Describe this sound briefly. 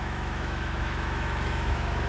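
A small engine running steadily at an even idle, growing slightly louder.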